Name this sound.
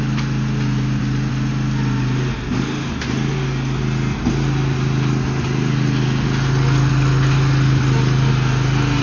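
tractor engine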